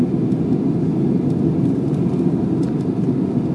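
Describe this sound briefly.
Steady jet airliner cabin noise on descent: engine and airflow noise heard from inside the cabin, mostly low and even, with a faint steady hum above it.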